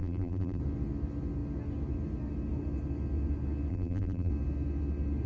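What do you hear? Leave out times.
Steady drone of a jet airliner's engines and rushing air heard from inside the cabin in flight: a deep hum under several steady tones.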